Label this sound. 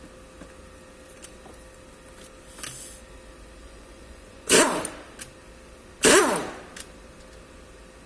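impact wrench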